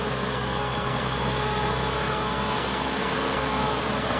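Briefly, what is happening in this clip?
Kubota M6040SU tractor's four-cylinder diesel engine running steadily under load while pulling a rotary tiller through wet paddy mud.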